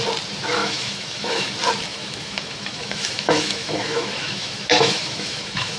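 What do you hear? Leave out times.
Chopped onions sizzling in oil in a stone-coated wok while a wooden spatula stirs them, scraping and knocking against the pan at an irregular pace over a steady sizzle. A few knocks stand out sharper.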